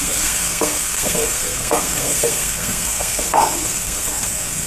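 Onions frying in oil in a pan, sizzling faintly while a utensil stirs them. The utensil scrapes and knocks against the pan a few times, loudest about three and a half seconds in. The onions are being cooked until golden brown.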